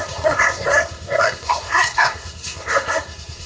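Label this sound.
dog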